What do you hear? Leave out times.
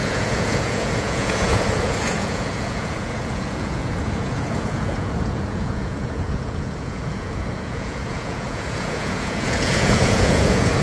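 Ocean surf washing onto the beach, with wind rumbling on the microphone.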